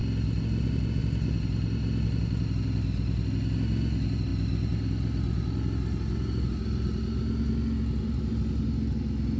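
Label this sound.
motorcycle engine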